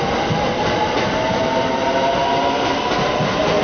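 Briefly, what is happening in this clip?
JR West 681 series electric train pulling away from a standstill: its traction motors give a whine of several tones that rises slowly in pitch as it accelerates, over the rumble and clatter of the wheels on the rails.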